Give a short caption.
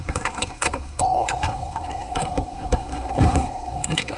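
Light clicks and small rattles of hands working loose plastic dashboard trim in a car.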